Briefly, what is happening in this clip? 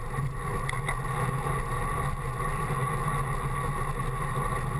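Steady rushing wind and road noise on a bicycle's handlebar-mounted action camera while riding, a constant droning rumble with a deep hum.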